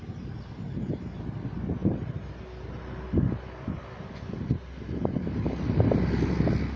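Wind gusting on the microphone in low, irregular buffets, over traffic on a road below. A motor vehicle grows louder over the last few seconds.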